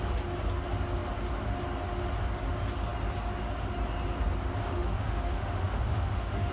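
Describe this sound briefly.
Interior running noise of a Shanghai Pujiang Line rubber-tyred automated people mover car cruising on its concrete guideway: a steady low rumble with a faint constant whine above it.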